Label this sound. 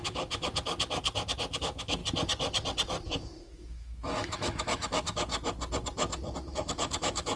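scratchcard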